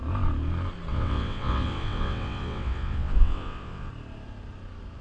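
Motorcycle engine revving, its pitch rising and falling for about four seconds before dropping away, with a low thump about three and a half seconds in.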